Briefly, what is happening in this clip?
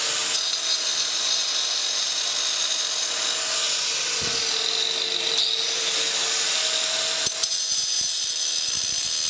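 4-inch angle grinder with a diamond blade cutting into granite at a corner of a countertop sink cutout.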